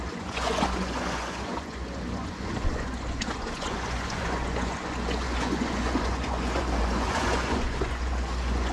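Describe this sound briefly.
Small sea waves lapping and splashing among shoreline rocks in irregular surges.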